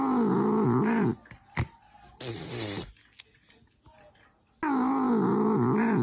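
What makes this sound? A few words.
cat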